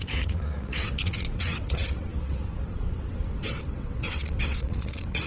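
Aerosol can of anti-fouling spray paint being sprayed onto a hull repair in a series of short hissing bursts.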